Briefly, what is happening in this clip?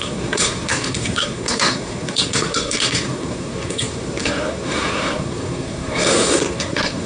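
Close-up eating sounds of rice-noodle soup: wet chewing and lip smacks.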